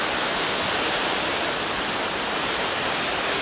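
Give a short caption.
Steady, loud rush of water from a large artificial waterfall pouring into a shallow fountain pool.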